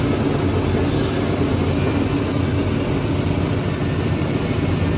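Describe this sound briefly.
Woodmaster Master-T4 five-axis CNC router running a job: a steady low machine hum as its spindle carves wooden chair seats and the head moves between the workpieces.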